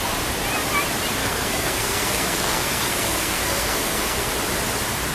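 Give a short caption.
Fountain jets splashing into a basin: a steady rush of water under a murmur of voices and a low steady hum.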